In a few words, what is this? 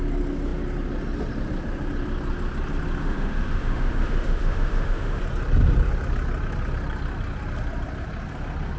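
van engine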